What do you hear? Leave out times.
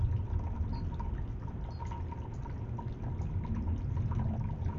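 Water trickling and dripping from bowl to bowl down a small tiered cascade garden fountain, steady throughout, with a faint steady high tone and a few small clicks.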